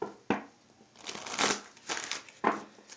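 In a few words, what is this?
playing cards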